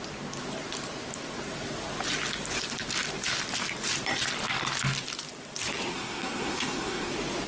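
Plastic rice paddle mixing vinegar into cooked rice in a glass bowl: a quick run of small clicks and taps of the paddle against the glass with soft squishing of rice, mostly in the middle of the stretch, and one more tap near the end.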